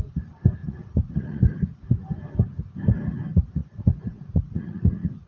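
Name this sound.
heartbeat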